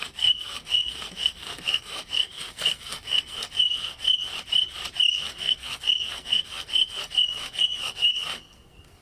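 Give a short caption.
Bow drill being worked fast for a friction fire.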